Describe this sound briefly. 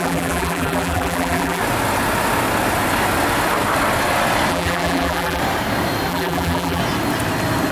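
Heavy truck engines running.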